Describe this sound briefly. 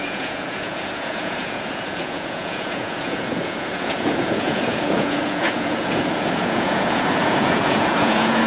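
British Rail Class 56 diesel locomotive, with its Ruston V16 engine, hauling a freight train.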